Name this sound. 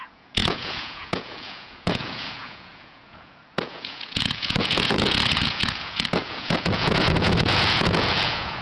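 fireworks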